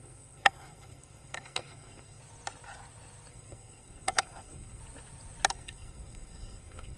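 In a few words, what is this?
eating utensils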